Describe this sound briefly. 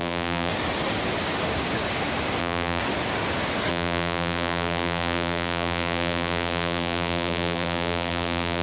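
A waterfall's steady rushing, even and unbroken, with falling water spread over the whole range from deep to hiss.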